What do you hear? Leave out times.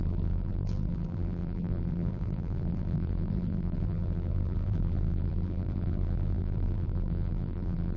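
Heavy tow truck's diesel engine running as it drives, a continuous low hum whose pitch shifts a few times.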